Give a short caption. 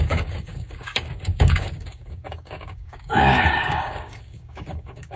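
PVC pipe and fittings being handled and pressed together during gluing: a run of light plastic clicks and knocks.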